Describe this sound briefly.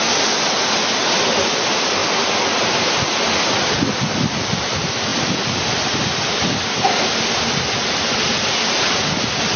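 Hot oil sizzling steadily as gram-flour pakoda batter deep-fries in a large wok.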